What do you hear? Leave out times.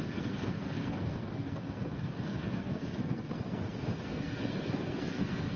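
Train running along the track.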